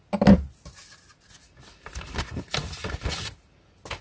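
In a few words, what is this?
scissors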